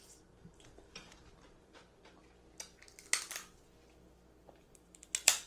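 Crab leg shells cracking and snapping in short, sharp cracks. A few small ones come first, then two loud clusters about three and five seconds in.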